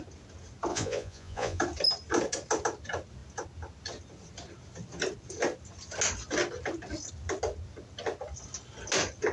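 Screwdriver clicking and scraping on a circuit breaker's terminal screw as a wire is tightened down: irregular light clicks, with a sharper click about nine seconds in and another near the end.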